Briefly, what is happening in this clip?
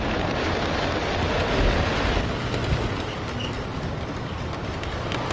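Model train rolling on three-rail tinplate track.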